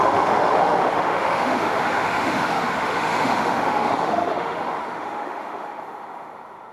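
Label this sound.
train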